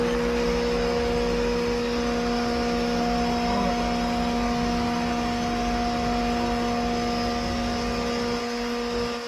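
JCB 3DX backhoe loader's diesel engine and hydraulics running steadily under load, a constant droning hum with a steady whine, heard close to the machine after a brief dropout at the very start.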